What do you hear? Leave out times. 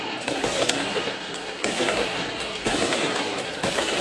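Fireworks going off in quick succession.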